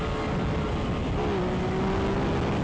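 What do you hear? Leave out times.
Yamaha XSR 900's 847 cc three-cylinder engine running under way.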